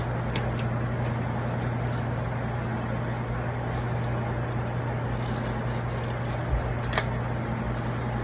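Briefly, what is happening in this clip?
Scissors cutting construction paper.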